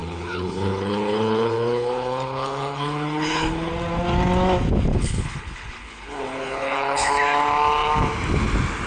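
A car engine accelerating hard under load, its pitch climbing steadily for about five seconds, then cut off by a loud rushing burst, then climbing again in the next gear near the end.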